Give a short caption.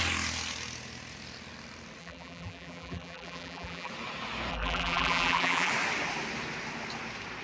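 Road traffic passing close by on a wet road: about four vehicles go by one after another, each swelling and fading, with tyre hiss on the wet surface.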